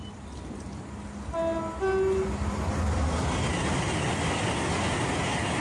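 A train's two-tone horn gives two short notes about one and a half seconds in, a lower one then a higher one. Straight after, an Elizabeth line Class 345 electric train runs in past the platform, its noise building loudly and stopping abruptly at the end.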